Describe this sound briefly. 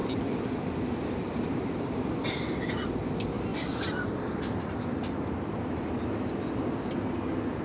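Steady low rumble of an airliner cabin: engine and air-system noise.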